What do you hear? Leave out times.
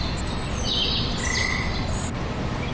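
Frog calls in a chorus.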